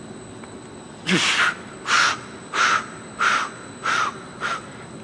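A weightlifter's forceful exhalations: six in quick succession about two-thirds of a second apart, one with each rep of a set of two-arm dumbbell rows, growing shorter toward the end.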